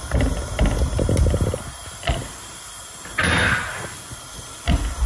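A silicone spoon stirring grated onion and green chillies in an oiled non-stick kadai, which is being sautéed: soft scraping early on, then a few knocks of spoon and pan, the loudest about three seconds in.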